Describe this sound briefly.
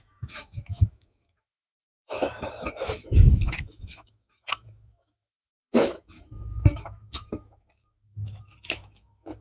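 Close-miked eating sounds of a person eating rice by hand: wet chewing and lip smacks as many short clicks.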